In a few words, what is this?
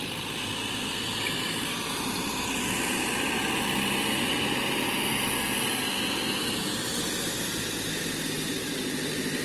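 vehicle engine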